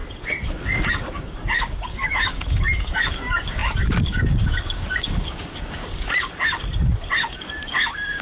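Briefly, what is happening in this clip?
Pack of podenco hounds yelping repeatedly in short, high-pitched cries while hunting rabbits along a reed bed, giving tongue as they work the scent. Intermittent low rumbles sound under the yelps.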